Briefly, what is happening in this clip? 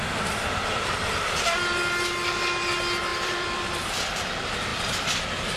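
Freight trains passing close by, their wheels clattering over the rail joints as covered hopper wagons roll past.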